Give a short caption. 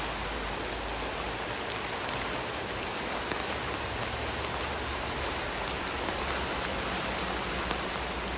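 Steady rain falling with a river running beneath it: an even hiss with faint scattered ticks of drops.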